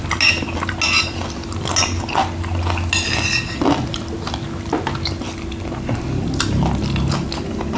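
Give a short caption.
Eating sounds picked up by a lapel microphone: chewing and crunching on crispy fried chicken, with scattered sharp clicks of a spoon against plates.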